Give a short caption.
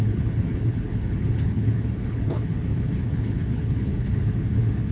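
Steady low rumble of a Boeing 787-8's cabin noise, engine and airflow heard from a window seat as the airliner descends through cloud.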